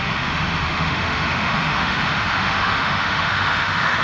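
Rolls-Royce Trent XWB turbofan on an Airbus A350-941 spooling up for take-off: a steady jet rush, with a rising whine coming in near the end as the engine speeds up.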